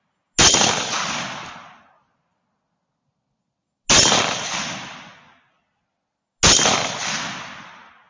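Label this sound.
rifle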